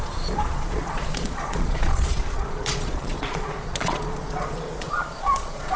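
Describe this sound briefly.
A knife scoring whole raw chickens on a wooden cutting board, with a few sharp knocks of the blade against the board, over a steady low rumble. Short yelping calls come and go in the background.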